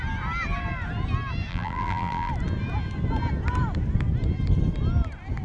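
Many overlapping high-pitched shouts and cheers from children's voices, calling out all through, over a low irregular thudding of ponies' hooves cantering on grass.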